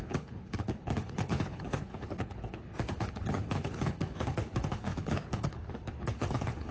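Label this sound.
fireworks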